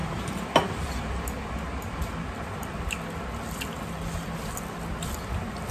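Hands kneading rice and curry on metal plates, with soft wet squishing and chewing, and a sharp click about three-quarters of a second in. A low steady hum runs underneath.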